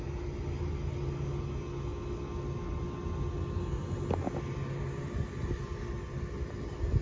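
A steady low machine hum over a rumble, with a few light knocks about four seconds in and a louder thump near the end.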